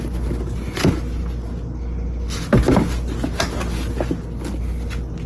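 A pair of leather high-top sneakers being handled with gloved hands: a few soft knocks and rubbing sounds as the shoes are turned over and set down on their cardboard shoebox, the loudest about two and a half seconds in, with lighter taps after it.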